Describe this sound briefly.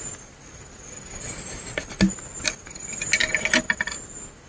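Night insects, crickets, chirping steadily in high pulsed trills.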